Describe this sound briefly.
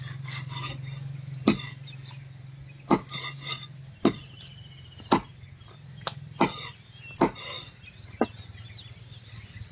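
Knife cutting goat heart and kidney on a wooden chopping block.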